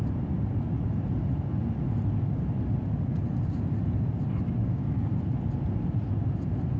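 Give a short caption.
Steady low rumble of an Airbus A350's jet engines and rushing air inside the passenger cabin during the climb after takeoff.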